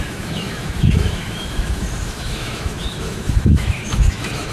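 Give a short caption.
A cloth rubbing Turtle Wax compound over a guitar's spruce top, with birds chirping throughout and a few dull low thumps.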